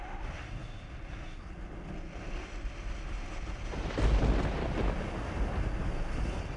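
Wind buffeting the microphone aboard a moving boat, a steady low rumble with a louder gust about four seconds in.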